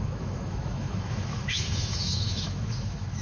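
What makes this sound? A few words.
monkey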